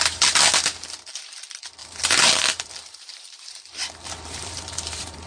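Clear plastic packaging crinkling and rustling as it is handled and pulled open. There is a loud rustle in the first second, the loudest burst about two seconds in, then softer crinkling.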